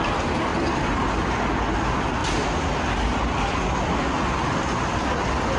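Steady background noise on an indoor subway station platform, an even wash of hum and hiss, with one sharp click about two seconds in.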